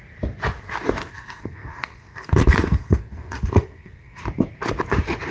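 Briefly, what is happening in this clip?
Thin scored polypropylene sheet being creased by hand along its score lines.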